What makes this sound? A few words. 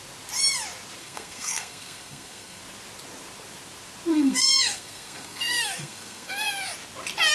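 kitten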